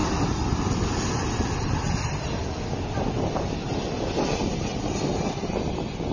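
Twin-engine jet freighter flying low overhead on final approach to land, a loud, steady jet-engine rumble.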